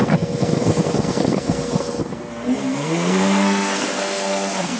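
Wind and water rush from a moving motorboat, then a jet ski's engine running hard, its pitch rising and then dropping as it passes.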